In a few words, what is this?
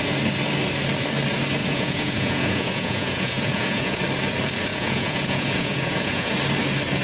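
welding arc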